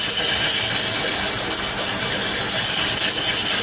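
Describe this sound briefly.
Wicked Edge diamond sharpening stones stroked along the edge of a clamped Benchmade Nakamura M390 steel blade.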